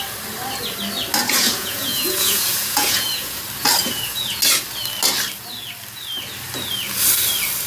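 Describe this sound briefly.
Stir-fried mustard greens and egg simmering and sizzling steadily in a wok as their liquid comes to the boil.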